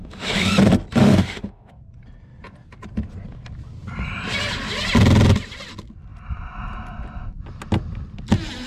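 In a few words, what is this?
impact driver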